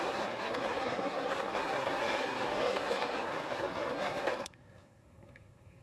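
Handheld butane jet torch burning with a steady loud hiss as it heats a hook's wire, shut off abruptly about three-quarters of the way through.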